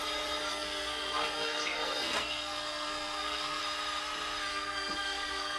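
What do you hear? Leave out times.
Electric retractable landing gear of a large RC warbird model cycling.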